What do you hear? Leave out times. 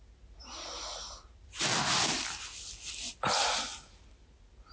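A woman's drowsy breathing up close on a binaural microphone: a series of slow breaths and sighs.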